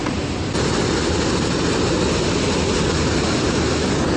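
Steady rumbling noise that sets in abruptly about a second in and holds evenly.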